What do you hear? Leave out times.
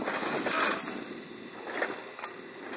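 Scrap metal being unloaded by hand from a truck.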